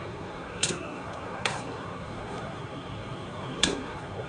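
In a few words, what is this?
spatula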